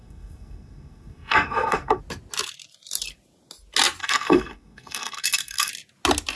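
Metal rings and small items handled and set down in a clear acrylic tray: a sharp click about one and a half seconds in, then clusters of taps and clicks with some rubbing and rustling.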